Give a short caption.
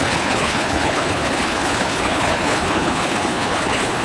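Steady rush of a waterfall and river rapids pouring over rock ledges.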